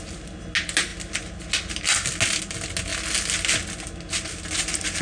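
Plastic packaging around a raw lamb shoulder crinkling and crackling in irregular bursts as it is handled and opened.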